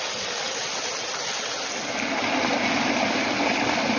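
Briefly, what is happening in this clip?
Rushing water of a rocky mountain stream, a steady hiss of flowing water.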